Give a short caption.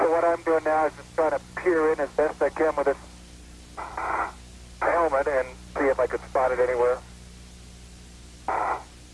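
Voices talking over a narrow, tinny space-to-ground radio link, in short exchanges with gaps, over a steady low hum.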